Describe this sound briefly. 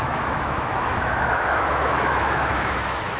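Twin-engine jet airliner on final approach: steady jet engine noise with a few faint whining tones, under gusty storm wind buffeting the microphone.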